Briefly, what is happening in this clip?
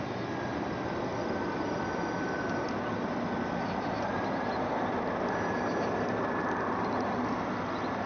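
Airbus A319 jet engines on landing approach: a steady rush of noise with a faint high whine, growing slowly louder as the airliner comes closer.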